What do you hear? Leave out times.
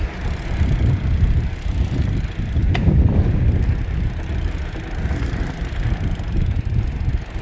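Trek Roscoe 8 hardtail mountain bike riding down a dry dirt trail, its tyre and bike noise mixed with heavy wind rumble on the microphone.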